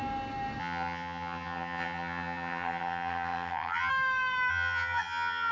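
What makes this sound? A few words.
siren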